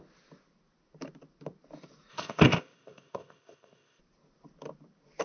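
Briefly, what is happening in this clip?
Screws being fitted into the stacked aluminum plates on a snowmobile carburetor and turned with a screwdriver: scattered light metal clicks and taps, with a few sharper knocks.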